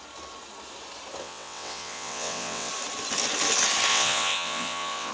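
Märklin H0 model electric locomotive (ÖBB class 1118) with a high-performance drive motor and ball bearings, running light on Märklin M-track: its wheels and motor whir louder as it approaches, are loudest as it passes about three and a half seconds in, then fade. A faint steady whine runs underneath.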